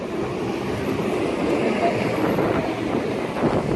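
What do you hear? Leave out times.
City street traffic noise, a vehicle passing close by.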